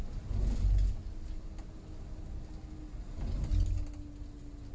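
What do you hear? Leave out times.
Scania coach running at highway speed: a steady engine drone whose pitch drifts slowly up and down over a low road rumble.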